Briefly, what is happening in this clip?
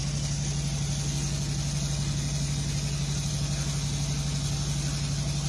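Industrial diesel engine running steadily, belt-driving a large machine's flywheel pulley.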